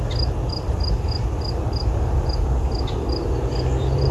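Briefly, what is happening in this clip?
Summer nature ambience: an insect chirping in a steady, even, high pulse.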